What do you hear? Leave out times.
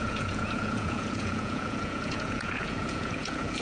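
Water lapping against a small boat's hull under a steady thin whine, broken by a few short bursts of fishing-reel cranking.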